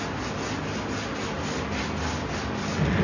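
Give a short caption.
Paintbrush scrubbing paint onto a grooved wooden cabinet door in quick back-and-forth strokes, a steady dry rubbing sound.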